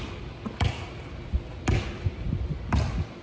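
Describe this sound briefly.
Basketball bouncing on a hard court.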